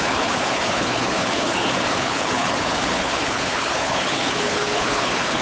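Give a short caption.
A steady, even rushing noise like moving air, with no pauses and no distinct knocks.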